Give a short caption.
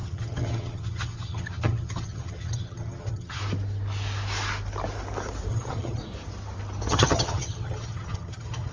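Kangal dogs moving about on gravel and tiled paths: faint footfalls, scuffs and clicks over a steady low hum.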